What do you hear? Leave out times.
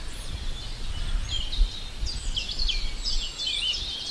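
Many small birds chirping and twittering in quick short calls over a low rumbling background noise that fades away through the stretch.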